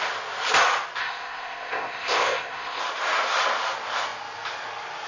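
Vinyl banner sliding and rustling as it rolls back into a roll-up banner stand's aluminium base, in several short swishes, with one sharp knock about half a second in.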